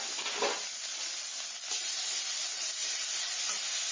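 Ground masala paste sizzling in hot oil in a kadai, stirred with a metal spatula. There is a steady hiss, with two short knocks against the pan near the start.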